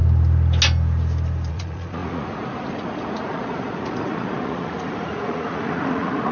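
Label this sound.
road traffic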